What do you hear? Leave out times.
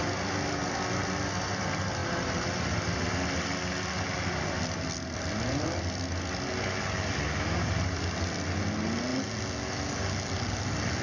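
Engines of a field of four-cylinder compact cars running and revving together in a demolition derby heat, a continuous loud din in which separate engines rise and fall in pitch.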